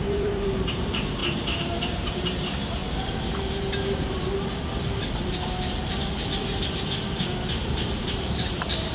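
Outdoor background ambience: a steady hiss with a faint, thin high whine, a faint wavering hum lower down, and scattered light ticks and rustles.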